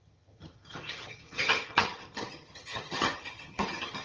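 Christmas ornaments and their packaging being handled: irregular rustling with light clicks and knocks, after about a second of near quiet.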